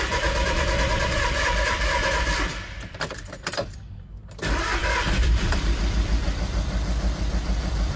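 A steady hum and a few sharp clicks, then the 1.6 TDI four-cylinder diesel engine cranks briefly and fires about four and a half seconds in, settling into an idle. It is the first start after an injector replacement with the fuel lines opened, and it catches almost straight away, which is a sign that the fuel system has primed without trouble.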